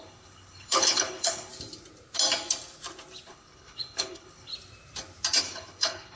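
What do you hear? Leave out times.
Socket ratchet clicking in short, uneven runs as 9/16-inch bolts are backed out of a tiller's steel engine guard, with sharp metal clinks of the tool against the bolts.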